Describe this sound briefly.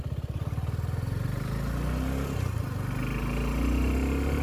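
Suzuki Gixxer SF 250's single-cylinder engine running steadily at low revs.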